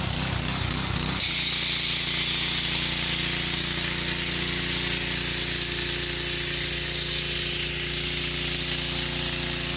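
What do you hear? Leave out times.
Ryobi 3200 PSI gas pressure washer engine running.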